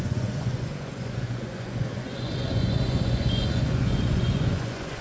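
Street traffic: motor vehicle engines running, one growing louder as it passes from about two seconds in and falling away near the end.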